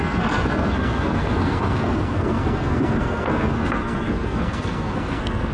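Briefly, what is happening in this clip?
Electric commuter trains pulling slowly into a station: a steady rumble of wheels on rail with scattered sharp clicks over the track.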